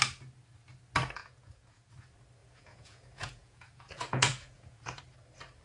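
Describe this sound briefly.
HP Spectre x360 laptop's bottom cover being prised off by hand: about eight sharp, separate clicks and snaps as its edge comes loose from the chassis.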